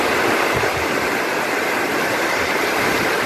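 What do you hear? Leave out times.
Small waves washing and breaking in shallow sea water, a steady rushing wash.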